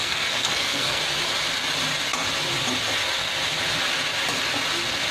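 Chopped onion, tomato and potato sizzling steadily in hot oil in a steel kadai as a spatula stirs them: a tadka frying.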